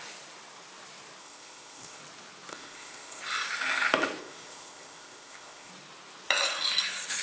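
A fork stirring and punching down sticky risen yeast dough in a glass bowl, the fork scraping and knocking against the glass. It gets louder about three seconds in, and again suddenly near the end.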